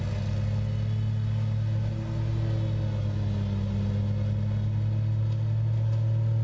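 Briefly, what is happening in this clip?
2016 Exmark Lazer Z X-Series zero-turn mower with an EFI engine, running steadily while mowing.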